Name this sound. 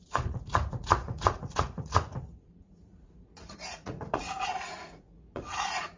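kitchen knife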